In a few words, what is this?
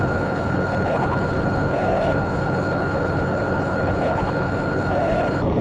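drone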